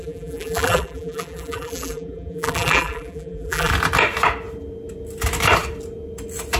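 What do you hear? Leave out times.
Chef's knife chopping an onion on a wooden cutting board.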